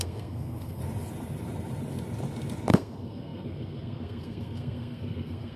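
Car's low engine and road rumble heard inside the cabin while driving slowly on a dirt track, with a single sharp knock about two and a half seconds in.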